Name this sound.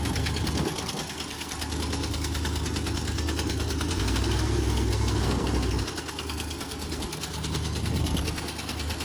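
truck engine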